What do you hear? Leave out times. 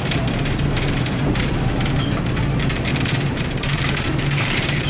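Shopping cart rolling over a tiled floor, its wheels and basket rattling with many quick irregular clicks over a steady low hum.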